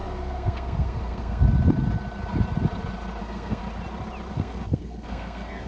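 A vehicle engine running steadily with a low rumble, with a few dull low knocks over it.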